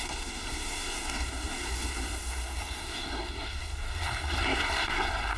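Low rumbling with a hissing, crackling rush of loose sand and soil on the move, growing louder from about three and a half seconds in: a sandy trench wall starting to give way.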